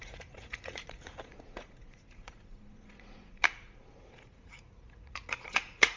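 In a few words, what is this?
pouring salt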